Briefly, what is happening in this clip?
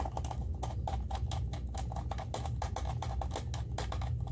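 Many small, quick clicks and taps as a wire is fitted and fastened into the A1 screw terminal of a relay socket.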